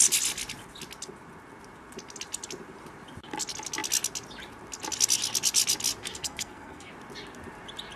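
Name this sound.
goldfinch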